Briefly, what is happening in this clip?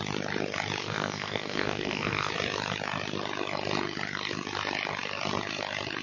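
Total cordless impact driver hammering steadily as it drives a bolt into a wooden stump, a dense rapid rattle of impacts.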